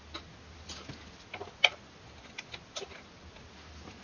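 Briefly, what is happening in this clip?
Workshop handling sounds.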